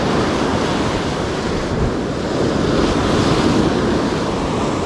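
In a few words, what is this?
ocean waves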